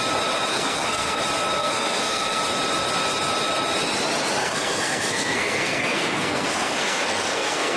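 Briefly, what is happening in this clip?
F-35C's Pratt & Whitney F135 jet engine running up on a carrier catapult.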